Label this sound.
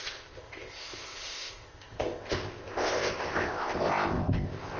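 broom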